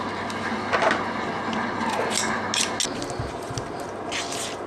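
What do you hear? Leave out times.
Cucumber being sliced on a handheld mandoline slicer over a bowl.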